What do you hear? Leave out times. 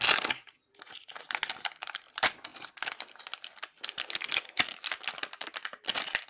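Plastic wrapping crinkling and tearing as a trading-card pack is opened by hand, in irregular crackling handfuls with a couple of short pauses.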